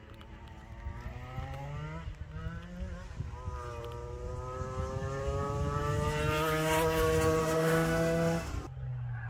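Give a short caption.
Racing engines of vehicles running a cone time-trial course, accelerating hard with pitch climbing steadily.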